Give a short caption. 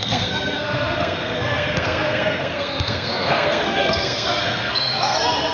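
Basketball being dribbled and passed on a hardwood gym floor, with short high sneaker squeaks as players cut and stop, all echoing in a large hall.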